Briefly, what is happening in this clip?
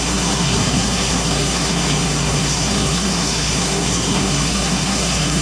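EZ Boardwalk 40 bandsaw mill running steadily, its engine driving the band blade through a softwood log.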